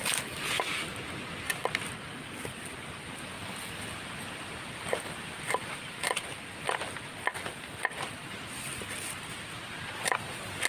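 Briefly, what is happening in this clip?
A knife chopping garlic cloves on a wooden cutting board.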